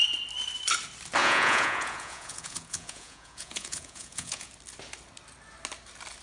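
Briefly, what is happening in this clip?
A bamboo-handled tea pick prying flakes off a compressed pu-erh tea cake on its paper wrapper: scattered small clicks and scraping, paper crinkling, and a few louder sudden knocks and cracks as pieces break away.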